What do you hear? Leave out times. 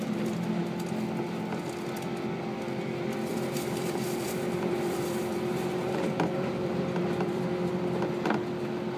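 Running noise heard inside a 185-series electric train at speed: a steady hum whose pitch slowly rises, with scattered light clicks.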